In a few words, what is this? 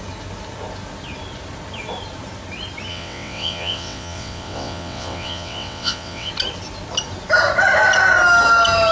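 rooster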